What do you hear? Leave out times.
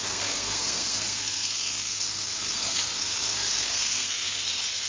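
A steam cleaner's nozzle jetting steam in a steady, loud hiss, with a cloth rubbing over the surface being cleaned.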